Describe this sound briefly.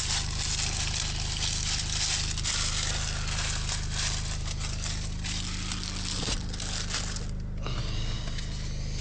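Opel Movano van's diesel engine idling steadily in the cab, under paper rustling and crinkling as receipts are handled for most of the time.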